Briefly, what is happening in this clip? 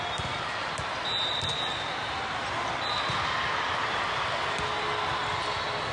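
Basketball game on a hardwood court: a ball bouncing with irregular thuds and sneakers giving several short high squeaks, over the steady din of the gym.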